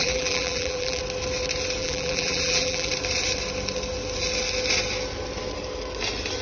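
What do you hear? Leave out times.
Stick-welding arc from an inverter welder burning a 2.5 mm rod at 100 A: a continuous crackling sizzle over a steady hum.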